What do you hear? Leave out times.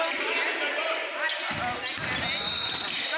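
A basketball bouncing on a hardwood gym floor during a game, with indistinct shouting and chatter from players and spectators echoing around a large gym.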